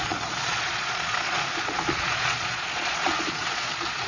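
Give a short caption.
Pasta with vegetables and scrambled egg sizzling in a nonstick frying pan as it is stirred and tossed with a spatula, with frequent small scrapes and clicks of the spatula against the pan.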